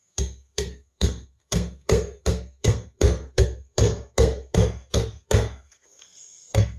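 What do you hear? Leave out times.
Hammer knocking on a Norton Commando gearbox casing to free the stuck inner gearbox cover from the main casing. A single knock.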